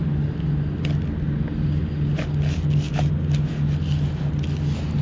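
A steady low mechanical hum, like an engine running, with a few faint short clicks over it.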